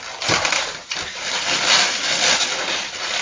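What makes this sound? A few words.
balloon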